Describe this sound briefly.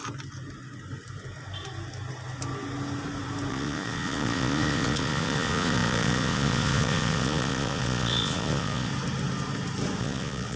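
A wood fire burning under a pot, with a few sharp crackles.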